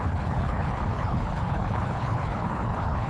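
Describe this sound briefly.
Steady, distant urban traffic rumble carried through a park's trees, with a few faint, brief bird chirps above it.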